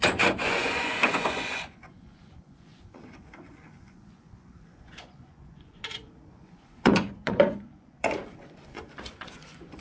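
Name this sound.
cordless drill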